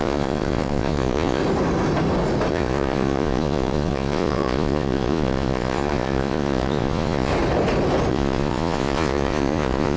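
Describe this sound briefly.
CSX covered hopper cars of a long grain train rolling past close by: a loud, steady noise of steel wheels running on the rails, with no break.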